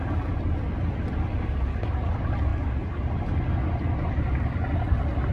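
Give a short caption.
Motorboat engine droning steadily as a tow boat pulls a burned-out boat hull through the water.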